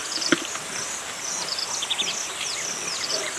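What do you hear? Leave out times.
A lioness chewing and tearing at a warthog carcass: scattered wet clicks and bone crunches.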